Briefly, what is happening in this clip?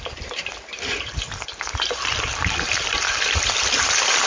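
Whole seasoned tilapia deep-frying in very hot oil in a steel disco pan, a dense, steady sizzle.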